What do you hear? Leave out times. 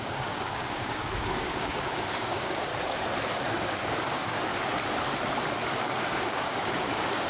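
Small mountain stream rushing over rocks and down little cascades.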